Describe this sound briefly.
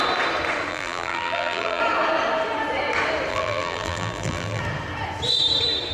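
A handball bouncing on the indoor court floor during play, with indistinct shouting voices of players and spectators throughout.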